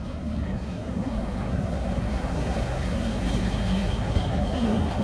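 Road traffic: a heavy truck's engine rumbling as it passes, swelling through the middle, with a faint high whine partway through.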